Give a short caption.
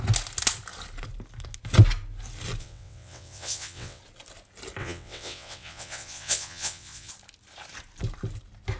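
Hands kneading, pressing and stretching a soft pearl slime.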